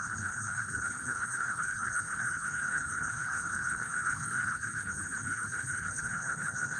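Steady high-pitched trilling of night insects, a continuous chorus with a faint rapid pulse.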